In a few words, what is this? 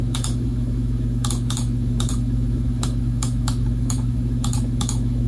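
computer mouse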